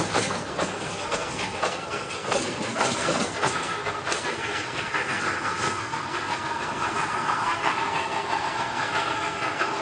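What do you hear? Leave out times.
Narrow-gauge forest railway train running.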